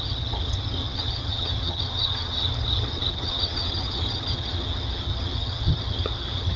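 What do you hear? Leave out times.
Crickets chirring steadily in a high, continuous band.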